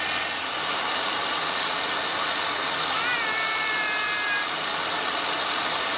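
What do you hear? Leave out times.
Case IH 2166 combine running close by: a loud, steady mechanical noise that does not change.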